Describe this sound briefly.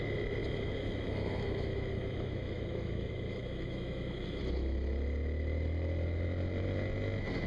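Honda CRF230L's single-cylinder four-stroke engine running under way.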